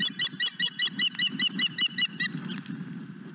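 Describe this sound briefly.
Osprey calling.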